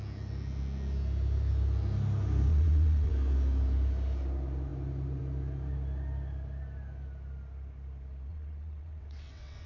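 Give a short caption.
Electric dog grooming clippers running with a steady buzz.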